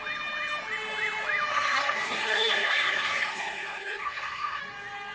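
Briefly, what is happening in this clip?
Emergency vehicle siren in a fast yelp.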